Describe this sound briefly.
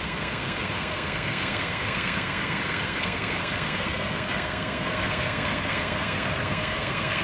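Claas Lexion 8700 combine harvesting corn.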